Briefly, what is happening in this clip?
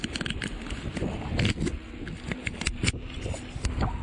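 Wind rushing over the microphone while riding.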